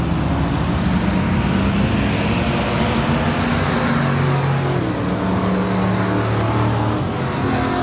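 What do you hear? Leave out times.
Thunder Bomber dirt-track stock car engines at speed on practice laps.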